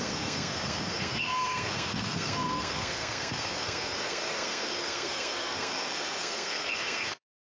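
Hill myna giving a few short whistled notes over a steady hiss. The sound cuts off suddenly shortly before the end.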